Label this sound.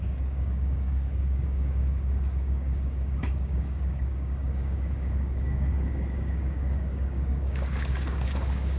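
water splash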